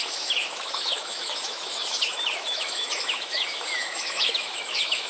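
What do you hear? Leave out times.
Nature ambience: many birds chirping and singing over the steady rush of running water, with a fast, very high pulsing trill in the background.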